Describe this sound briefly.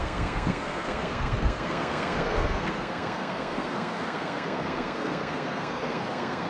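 River water rushing steadily over rocks below a dam, with gusts of wind buffeting the microphone.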